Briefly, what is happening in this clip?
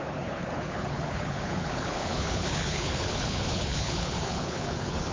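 EH500 electric freight locomotive and its string of tank wagons running through a covered station at speed.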